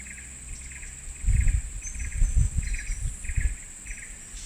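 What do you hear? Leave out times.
Tropical forest ambience.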